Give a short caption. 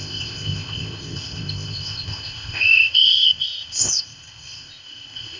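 Hill blue flycatcher singing.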